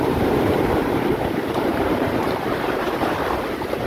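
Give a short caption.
Heavy surf breaking and washing up the beach in a steady rush, with wind buffeting the microphone. The waves are driven by a passing typhoon at high tide.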